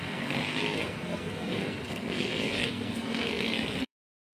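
Road traffic passing close by: the engines of cars and motorcycles running in a steady wash. The sound cuts out completely for about half a second just after three and a half seconds in.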